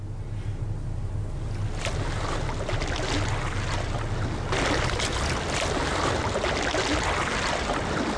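Water lapping and splashing in irregular surges, loudest a little past halfway, over a steady low rumble.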